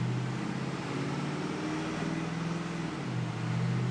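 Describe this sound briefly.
Roush-supercharged 5.4-litre V8 of a 2006 Ford F-150 running on a chassis dyno at low, fairly steady revs.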